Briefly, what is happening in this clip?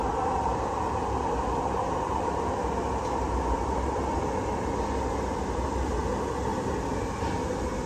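Cabin ride noise of a Siemens LRV4 light-rail car running in a subway tunnel: a steady rumble with wheel-on-rail noise.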